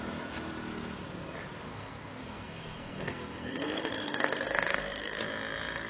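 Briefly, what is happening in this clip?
Steady street traffic noise.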